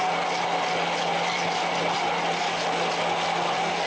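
Electric immersion hand blender running steadily with a constant motor hum, puréeing cooked khichuri into baby food in a tall plastic cup.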